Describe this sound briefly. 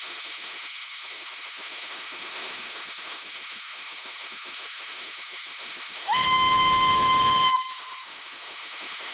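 SR S15 class steam locomotive standing with its safety valves blowing off.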